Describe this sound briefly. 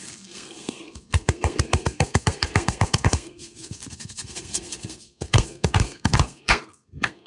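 A barber's hands striking a client in quick percussive massage strokes. Two short runs come first.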